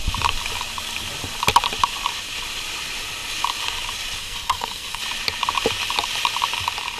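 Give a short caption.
Fire hose spraying water onto a burning wooden building.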